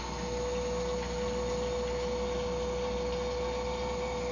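CNC milling machine's spindle running steadily at about 4500 RPM with a 3/16-inch end mill, giving a steady hum with a held whine, while flood coolant splashes over the aluminium part.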